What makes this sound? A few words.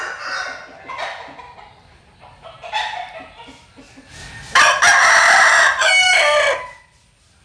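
rooster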